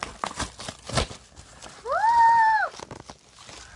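Paper padded mailer envelope being torn open and crinkled by hand, with a sharp rip about a second in. Midway a child lets out one high, arching exclamation about a second long, the loudest sound, before the crinkling goes on faintly.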